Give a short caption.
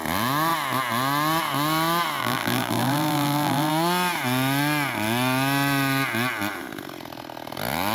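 Stihl MS 381 two-stroke chainsaw cutting into a small tree trunk.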